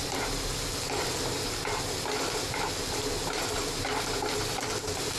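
Chopped onions sizzling in oil in a non-stick frying pan, stirred with a spatula that scrapes and taps against the pan at irregular moments. The onions are being sautéed until they turn yellow.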